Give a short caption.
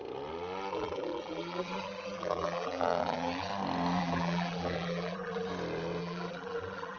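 Radio-controlled aerobatic model airplane's motor and propeller running continuously, its pitch repeatedly rising and falling in long sweeps as the plane throttles up and down and passes overhead.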